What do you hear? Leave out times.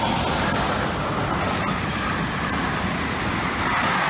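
Electric-hauled intermodal freight train passing close at speed.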